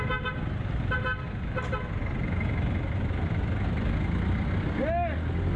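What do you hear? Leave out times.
Busy street traffic, with vehicle engines running as a steady low rumble.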